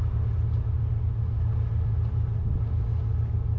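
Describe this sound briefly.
A steady low machine rumble that holds an even level throughout.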